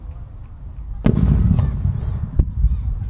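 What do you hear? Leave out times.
Aerial firework shells bursting.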